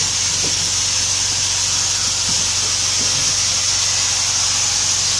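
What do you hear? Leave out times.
Compressed-air gravity-feed spray gun spraying paint: a steady, loud hiss of air and atomised paint.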